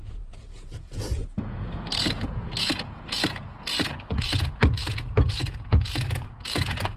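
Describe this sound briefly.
Hand ratchet on a long extension and socket turning a bolt.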